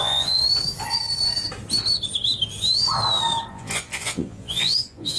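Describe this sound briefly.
High-pitched whistling that wavers and glides up and down in short arcs, with a few sharp clicks.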